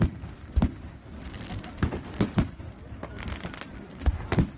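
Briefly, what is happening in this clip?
Aerial fireworks shells bursting: about seven sharp bangs at irregular intervals, some in quick pairs.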